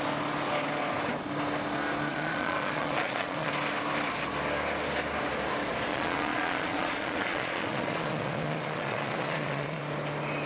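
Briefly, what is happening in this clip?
Farmhand tub grinder running under load, its 250-hp Allis-Chalmers turbo-diesel engine giving a steady drone while the swing-hammer mill grinds wooden pallets with a dense cracking and crunching.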